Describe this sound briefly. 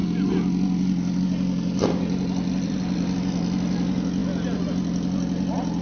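Sport motorcycle engine idling steadily with an even, unchanging hum.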